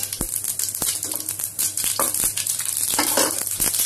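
Mustard and cumin seeds sizzling in hot oil in a stainless steel pan, with a steady hiss and many sharp, irregular pops as the seeds start to splutter: the tempering (tadka) stage.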